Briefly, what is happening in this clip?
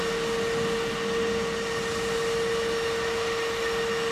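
DeWalt 38-litre wet and dry vacuum running in blower mode, its motor holding a steady whine over a rush of air.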